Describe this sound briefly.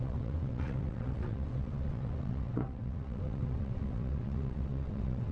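Fishing boat's engine running steadily, a constant low drone, with a few faint clicks and knocks on top.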